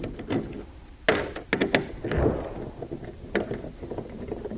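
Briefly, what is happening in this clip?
A 7/16 socket and extension knocking and clinking against the steel trunk lid of a 1967 Mercury Cougar as they are worked toward the trunk-lock nut. The sound is a series of sharp knocks and thunks.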